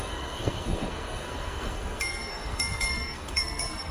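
Wind rumbling on the microphone of a moving bicycle, with bicycle bells ringing in a rapid string of dings over the last two seconds.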